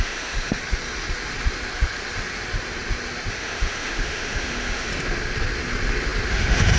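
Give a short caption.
A person's steady footsteps climbing through snow.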